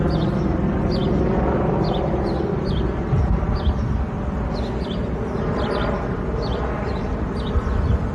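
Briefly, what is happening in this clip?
Helicopter flying overhead: a steady drone of its rotor and engines, with a low rumble. Short high chirps recur throughout.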